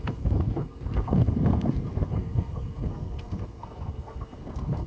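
Wind buffeting the microphone in gusts that rise and fall, over a steady faint hum from the boat.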